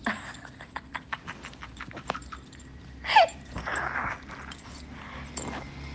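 Small dogs scrambling against the phone, with scattered clicks and rustling, and one short falling whine about three seconds in, followed by a brief breathy huff.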